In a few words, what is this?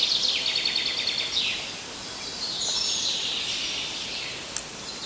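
songbird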